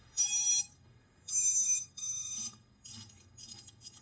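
Quadcopter brushless motors beeping as their BLHeli_S ESCs power up from a freshly connected battery: one beep, then two higher beeps about a second later, the start-up signal that the ESCs are live. Faint handling rustle follows.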